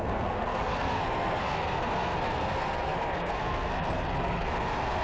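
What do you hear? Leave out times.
Electric freight train of covered wagons passing close by at speed.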